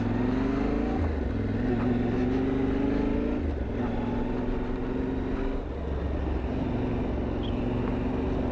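Yamaha Ténéré 700's parallel-twin engine pulling under acceleration, its pitch rising and then dropping back at upshifts about one and three seconds in, then running at steadier revs.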